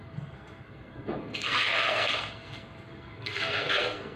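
Water running in two short spells of about a second each, the first near the middle and the second near the end.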